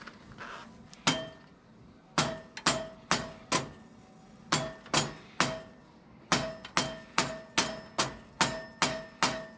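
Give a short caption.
A hammer striking a metal part of a Brunswick pinsetter.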